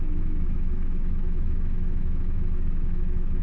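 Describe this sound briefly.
Scania OmniLink CK270UB city bus heard from inside the cabin: a steady low engine hum.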